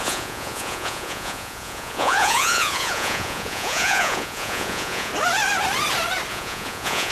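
Zip on an Amok hammock's mesh bug net being pulled open in three strokes, each a buzzing whine that rises and falls in pitch as the pull speeds up and slows down. The first pull is the loudest.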